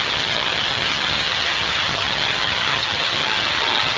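Heavy rain pouring down in a steady hiss, with streams of water falling through holes in a railway platform shed's roof onto the platform.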